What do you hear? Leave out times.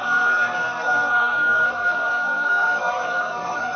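A long, steady, high-pitched tone held without a break through the hall's microphone and loudspeakers, with faint voices beneath it.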